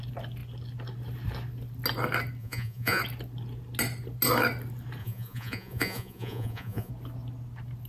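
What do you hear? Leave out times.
A person eating.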